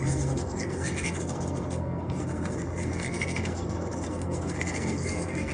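A toothbrush scrubbing teeth: repeated soft scratchy brushing strokes, with a brief low hum near the start.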